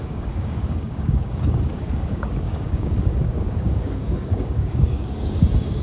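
Wind buffeting a microphone outdoors, a low, uneven rumble that gusts up and down.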